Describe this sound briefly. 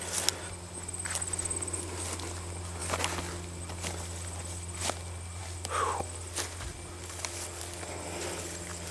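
Footsteps of a person walking through a food plot of oats and leafy turnip plants, with the crop brushing against the legs in irregular steps and rustles.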